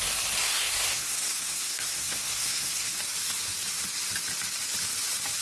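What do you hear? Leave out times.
Sliced potatoes, carrots and pork sizzling steadily as they are stir-fried in an oiled nonstick wok, with a few light clicks and scrapes of the spatula against the pan.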